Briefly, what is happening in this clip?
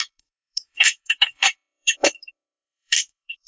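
Scattered short clicks, taps and clinks from handling small parts: washers and nuts set down, bubble wrap crinkling as it is pulled off steel rods, and the threaded steel rods clinking together on a workbench.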